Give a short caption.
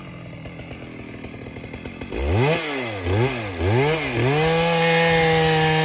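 A large professional two-stroke chainsaw cutting dense trembesi hardwood.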